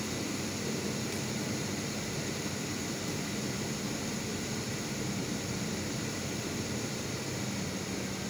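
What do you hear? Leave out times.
Power convertible top of a 2002 Ford Thunderbird running as it raises and closes, a steady mechanical hum under a constant background hum.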